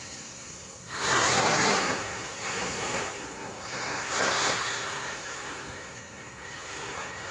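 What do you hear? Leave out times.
Small sea waves breaking and washing up onto a sandy beach.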